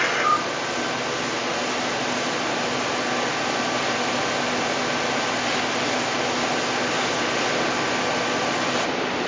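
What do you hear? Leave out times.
A 14-flute shell mill spinning at 4000 rpm, thread-milling a buttress thread into aluminum on a CNC lathe: a loud, steady, high-pitched whine with cutting hiss.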